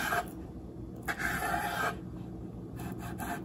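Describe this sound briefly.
Chef's knife slicing raw pork loin on a wooden cutting board.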